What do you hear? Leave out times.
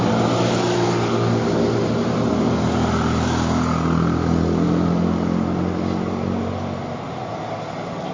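Diesel engines of loaded Hino 500 dump trucks labouring up a hill, a steady low drone.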